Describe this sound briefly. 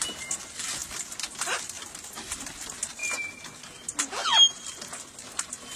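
Parrots feeding at close range.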